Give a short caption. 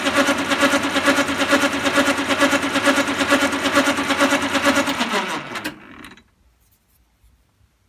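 Small metalworking lathe switched on after a few clicks, its motor and gearing running at a steady pitch with a fast even flutter.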